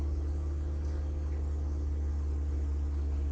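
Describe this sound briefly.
A motor vehicle's engine running as it drives along.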